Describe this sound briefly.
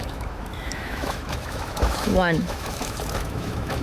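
Lake water lapping and sloshing close to a camera held just above the surface, mixed with wind on the microphone, a steady wash with no sharp events.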